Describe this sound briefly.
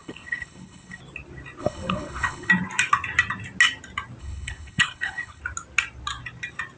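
Metal spoon clinking against a drinking glass as milk is stirred, in sharp, irregular clinks.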